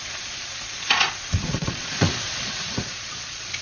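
Shrimp frying in olive oil with garlic in a nonstick pan, a steady sizzling hiss. A few light knocks and clatters come in the middle.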